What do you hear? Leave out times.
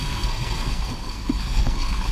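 Water rushing and splashing along the hull of a moving boat.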